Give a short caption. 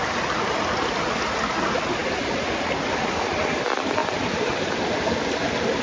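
Steady rush of a flowing stream, an even, unbroken water noise.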